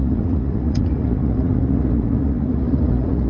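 Car engine idling, a steady low rumble heard inside the cabin, with one short click about half a second in.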